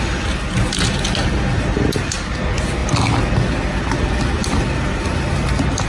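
Plastic pens and pencils being set down one by one on a notebook, a string of light clicks and taps over a faint steady hum.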